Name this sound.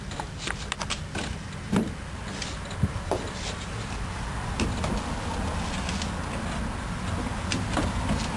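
toy car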